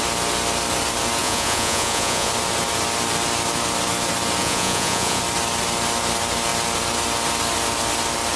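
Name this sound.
mains hum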